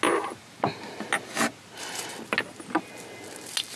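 Small containers and objects being handled on a wooden altar shelf: a short scrape, then about half a dozen sharp clicks and light knocks spread across the few seconds.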